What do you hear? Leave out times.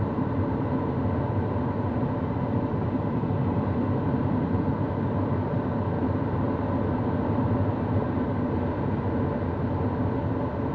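Steady rush of airflow and cockpit noise inside a sailplane in gliding flight, unchanging throughout.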